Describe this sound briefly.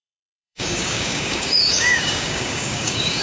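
Several birds chirping and whistling over a steady background hiss.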